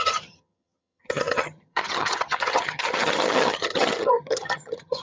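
Shredded cabbage being mixed with spices in a metal bowl: crunching and rustling of the cabbage, with clinks of a steel spoon against the bowl. A few short scrapes come first, then about three seconds of steady mixing.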